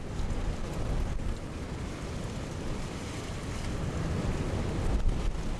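Strong mountain-ridge wind blowing hard across the microphone in gusts, a rushing noise that rises and falls.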